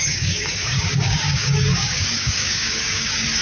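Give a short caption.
Birds chirping in short, repeated high calls over a steady watery hiss.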